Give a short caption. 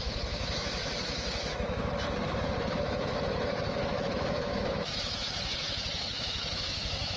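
A homemade sawmill's large circular saw blade, driven by an engine that runs steadily throughout, ripping boards off a log.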